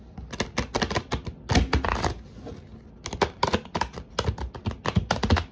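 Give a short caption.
A deck of Rider-Waite tarot cards being shuffled by hand.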